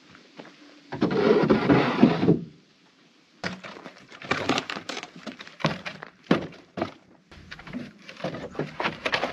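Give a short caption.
Repeated wooden knocks and clatter.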